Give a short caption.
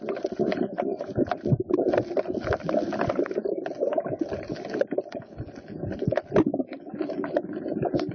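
Underwater ambience picked up by a submerged phone: a steady muffled rumble of moving water, with dense irregular clicks and crackles all through.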